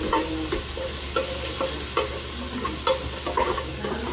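Plastic spatula scraping and stirring in the Ninja Speedi's cooking pot: short, irregular scrapes and taps, about eight in a few seconds, over a steady hiss.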